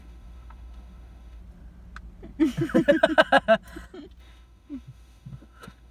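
A burst of laughter about two and a half seconds in, lasting about a second. Small clicks and eating sounds from plastic spoons in food tubs fill the quieter moments around it.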